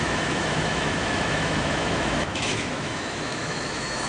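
Steady mechanical whirring with a thin high-pitched whine running through it, with a brief rustle about halfway through.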